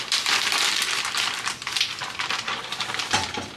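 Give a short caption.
A zip-top plastic bag of crushed Oreo crumbs and melted butter crinkling loudly as it is squeezed and kneaded by hand to mix them.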